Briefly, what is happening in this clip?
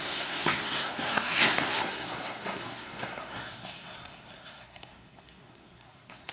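Irregular clatter and knocks of a metal cooking pot and utensils being handled at a small wood-burning stove, with footsteps on wooden floorboards.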